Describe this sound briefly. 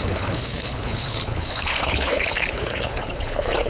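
Boat engine running with water rushing past the hull.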